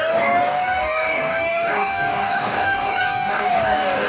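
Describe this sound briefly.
Fire truck sirens wailing, several at once: each rises quickly, holds.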